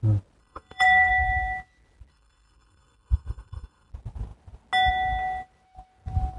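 A singing bowl struck twice, about four seconds apart. Each strike rings with a clear, bell-like tone that is cut short after under a second and then lingers faintly. There are low handling knocks and rustles in between.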